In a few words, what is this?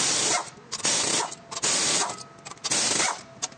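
impact wrench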